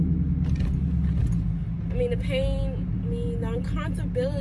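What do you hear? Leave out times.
Steady low rumble of road and engine noise inside a moving car's cabin.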